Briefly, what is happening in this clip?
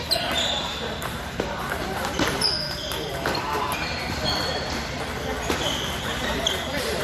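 Table tennis balls clicking off the table and paddles in quick rallies, the short ticks coming in irregular runs with a few louder smashes, over a steady background of voices chattering in the hall.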